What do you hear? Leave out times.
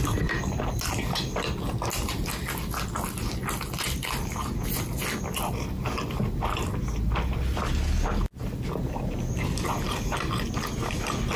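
Close-miked eating: a person biting and chewing food. Many small sharp clicks and snaps come through, with occasional crunches.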